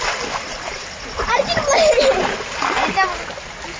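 River water splashing around people bathing, with excited voices calling out about one and a half seconds in and again near three seconds.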